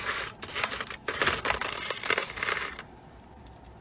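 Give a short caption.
Metal jewelry being handled and set down.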